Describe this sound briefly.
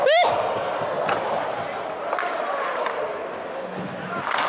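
Ice hockey play heard rinkside: skate blades scraping and carving on the ice, with sharp clacks and knocks of sticks and puck and thuds against the boards.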